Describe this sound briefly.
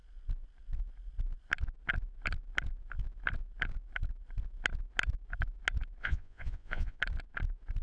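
Footsteps of a person walking briskly on pavement, heard through a body-worn camera as low thumps.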